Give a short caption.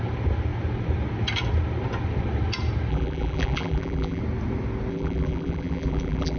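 Metal tools and parts being handled.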